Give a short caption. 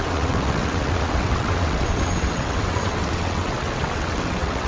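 Steady rush of falling and splashing water.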